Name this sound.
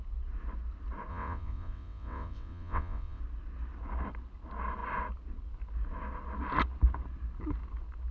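paddle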